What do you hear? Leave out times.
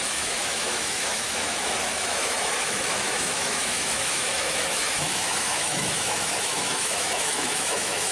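Pressure-washer lance spraying a continuous jet of water onto a van's bodywork, rinsing off the foam: a steady, loud hiss that swells a little as the spray moves over the panels.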